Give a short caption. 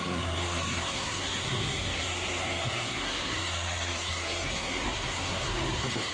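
Water spraying hard from a hose, washing fish scraps off a cleaning board.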